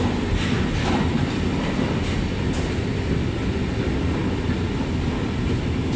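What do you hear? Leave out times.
Intermodal freight train of container and swap-body flat wagons rolling past, a steady rumble of wheels on the rails.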